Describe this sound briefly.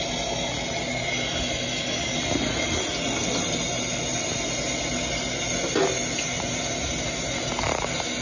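Kitchen tap running into a stainless steel sink as a cleaned trout is rinsed under it: a steady splashing hiss. A few sharp knocks break through.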